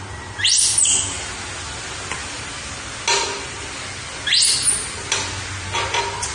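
Baby monkeys giving two short, high squeals that sweep sharply up in pitch, about half a second in and again past the middle. Between them come light clinks of a metal spoon against the egg cup and grill pan, each with a brief ring.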